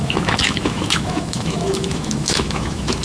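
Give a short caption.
Close-miked eating of seafood: chewing and crunching, with scattered sharp clicks and crackles as shrimp shells are peeled by hand.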